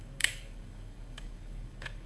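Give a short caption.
About four sharp clicks of a small tool against a Sony Z3 Compact's case.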